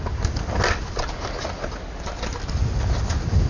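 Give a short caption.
Plastic wrapper and a foil trading-card pack being handled, with a few faint isolated crinkles.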